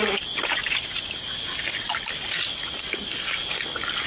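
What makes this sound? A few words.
insect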